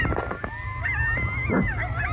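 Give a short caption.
A pack of coyotes yipping and howling together: many wavering, gliding high calls overlapping one another. A few sharp knocks cut through.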